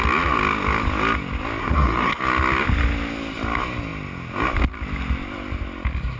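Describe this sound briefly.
Motocross bike's engine revving up and falling back over and over as it is ridden hard around a dirt track, with ride noise from the rough ground, heard from a camera mounted on the bike.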